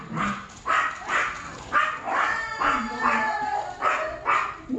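A dog barking over and over, about two short barks a second.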